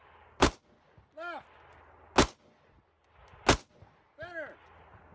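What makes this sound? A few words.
rifle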